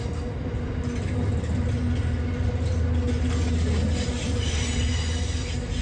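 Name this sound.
freight train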